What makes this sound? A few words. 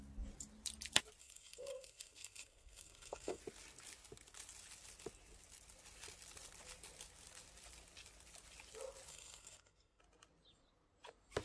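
water tap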